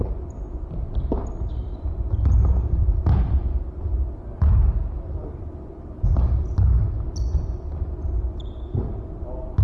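Basketball bouncing on a hardwood gym floor: irregular heavy thuds that echo in the hall. Short high squeaks of sneakers on the floor come between them.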